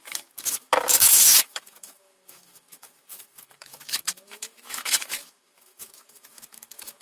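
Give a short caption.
Hook-and-loop (velcro) fabric strips being worked by hand.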